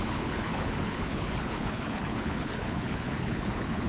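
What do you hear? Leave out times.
Ocean surf breaking and washing up a beach: a steady rushing noise with no distinct individual sounds.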